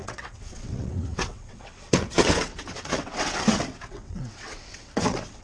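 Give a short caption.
Cardboard boxes and plastic packaging being handled and dropped into a car packed with items: rustling with a series of sharp knocks and clunks.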